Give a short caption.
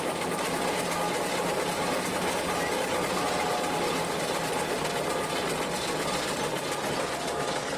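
1915 Fowler K7 steam ploughing engine running fast and working hard as it winds its cable to haul the plough. A steady, loud mechanical clatter of the motion and exhaust, without a break.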